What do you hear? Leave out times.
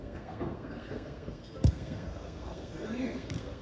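A football being struck on an artificial-turf pitch.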